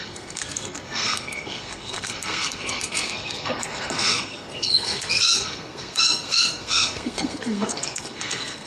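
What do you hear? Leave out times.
Male Australian king parrot eating at close range.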